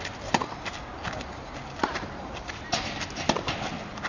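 Footsteps and shoe scuffs of a tennis player moving on an outdoor hard court, an irregular run of light clicks with a few sharper knocks.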